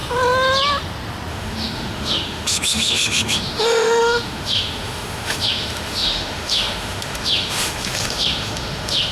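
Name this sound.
bird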